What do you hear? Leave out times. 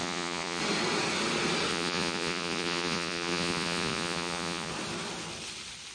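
Gudiya-brand Ashrafi matka anar (flower-pot firework) burning, its fountain of sparks giving a steady hissing rush.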